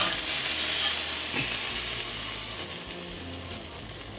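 Butter sizzling and frying under a grilled cheese sandwich in a hot stainless-steel pan, slowly fading, with a couple of short clicks of a metal spatula against the pan at the start.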